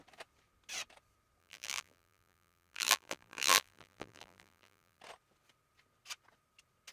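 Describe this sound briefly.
Irregular knocks, taps and clatter of softwood battens being handled and set down on a plastic folding workbench as a small stud frame is put together, some in quick clusters. A faint steady high whine runs underneath.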